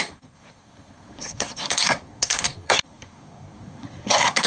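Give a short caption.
A metal spoon clinking and scraping against a ceramic bowl and the rim of an aluminium puttu maker tube.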